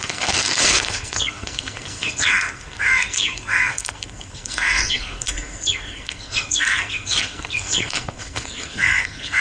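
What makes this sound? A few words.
plastic wrapper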